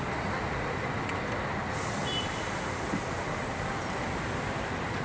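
Steady city street traffic noise, with a brief faint high tone about one and a half seconds in.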